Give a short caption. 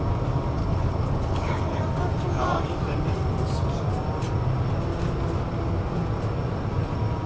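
Interior of a city bus on the move: a steady low rumble of drivetrain and road, with a faint whine whose pitch slowly rises and falls as the bus changes speed.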